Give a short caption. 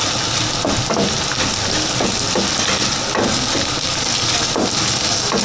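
Minced meat with onion and tomato frying in a pan with a faint, steady sizzle.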